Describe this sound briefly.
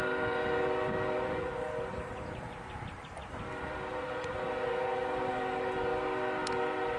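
Freight locomotive air horn sounding a chord of several tones in four blasts, long, long, shorter, long: the standard grade-crossing warning. A low rumble of the approaching train runs beneath it.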